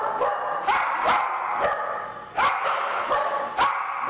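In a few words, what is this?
dog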